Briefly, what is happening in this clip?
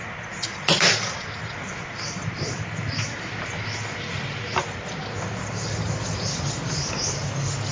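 Small wooden blocks of a magnetic dovetail marking block being handled, giving a few sharp clicks and knocks as they meet each other and the tabletop.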